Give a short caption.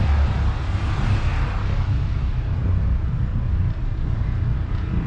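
Wind and riding noise from a bicycle dashcam on a wet road, doubled by two overlapping copies of the same audio track into a jet-like rush, an 'afterburner' sound.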